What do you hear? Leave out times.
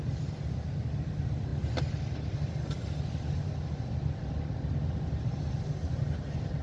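A steady low mechanical drone, with a few sharp clicks.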